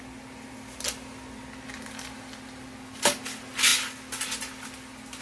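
Plastic bag of broccoli rustling and crinkling as it is handled, opened and tipped into a pressure cooker pot, with a sharp click a little over two and a half seconds in and the crinkling growing near the end. A steady low hum runs underneath.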